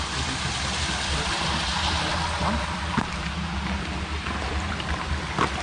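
Small brook running steadily over its bed, with one sharp click about three seconds in.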